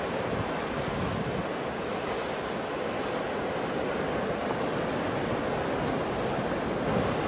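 Ocean surf: rows of waves breaking offshore into white water, a continuous steady rush with no single crash standing out.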